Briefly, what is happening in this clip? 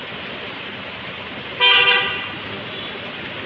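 Steady rain falling on a wet concrete courtyard.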